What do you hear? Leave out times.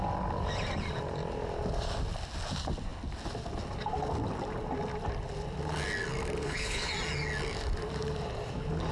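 Baitcasting rod and reel being worked from a kayak while playing a hooked snook.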